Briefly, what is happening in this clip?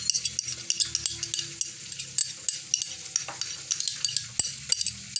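Spoon scraping and clinking as chipotle chiles in adobo are spooned into a glass blender jar, over a steady crackling sizzle of pork ribs frying in oil.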